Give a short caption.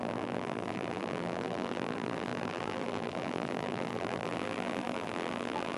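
Steady rush of water on a raft water ride, with wind on the microphone.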